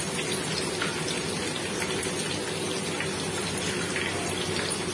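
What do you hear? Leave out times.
Eggplant slices frying in hot oil in a pan: a steady sizzle with many small scattered pops and crackles.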